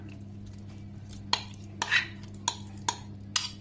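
Metal spoon scraping and knocking against the rim of a bowl while scooping thick nettle purée into cake batter: about five sharp clinks, roughly half a second apart, in the second half.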